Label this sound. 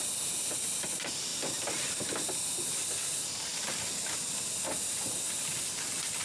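hiss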